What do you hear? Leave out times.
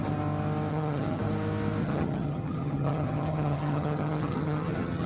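Rally car engine heard from inside the cockpit at speed.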